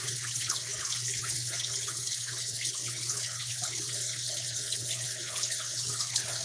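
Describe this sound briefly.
Frigidaire 1-18 top-loading washer in its rinse: water spraying and splashing steadily onto the load in the tub, a constant hiss over a steady low hum from the running machine.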